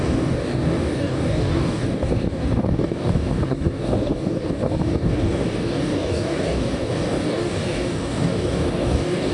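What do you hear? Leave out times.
Boeing 787-9 Dreamliner's jet engines running at taxi power as the airliner rolls past, a loud steady rush with a faint whine.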